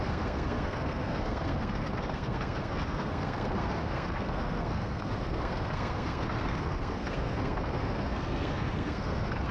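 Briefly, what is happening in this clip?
Wind buffeting the microphone and water rushing under a windsurf board sailing at speed, about 55 km/h: a steady, loud rush of noise, heaviest in the low end.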